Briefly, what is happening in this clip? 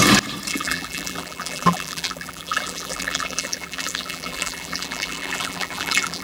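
Lemon juice pouring through a plastic sieve into a large glass jar, a steady splashing trickle.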